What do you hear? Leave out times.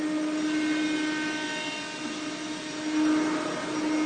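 Omnitech CNC router running with a steady spindle whine over a hiss, cutting a sheet to size and trimming off the waste.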